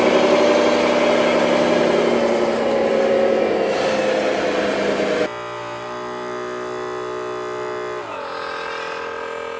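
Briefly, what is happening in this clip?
A scale RC Mercedes-Benz tipper truck's sound module plays a diesel truck engine running steadily through a small speaker.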